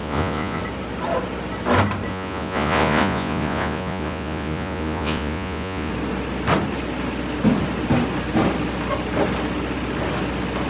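Kobelco hydraulic excavator's diesel engine running steadily while its bucket works against a large boulder, with sharp knocks of steel on stone about two seconds in and near seven seconds, and smaller knocks and scrapes between.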